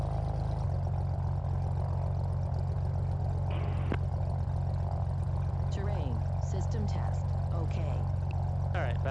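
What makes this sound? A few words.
aircraft engine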